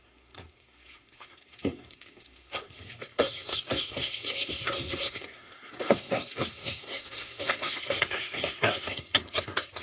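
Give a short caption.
Metal spatula and spoons clinking and scraping against a flat iron griddle and steel sauce pots, over burger patties frying and sizzling on the griddle.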